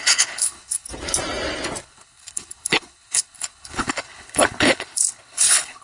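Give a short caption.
Perforated vinyl decal and its backing being handled and smoothed on.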